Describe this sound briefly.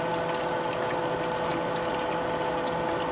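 Water running steadily through a GOLDROP gold separator's funnel and feed tube, with the spin water set so that the pay dirt moves down toward the elutriation point, over a steady hum.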